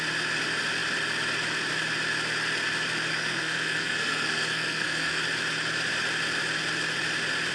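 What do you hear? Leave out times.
Piston engine and propeller of a single-engine high-wing light aircraft in flight, droning steadily at constant power, heard from a camera mounted on the wing.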